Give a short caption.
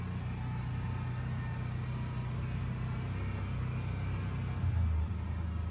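Kawasaki Mule side-by-side's engine running with a steady low drone as the vehicle drives along.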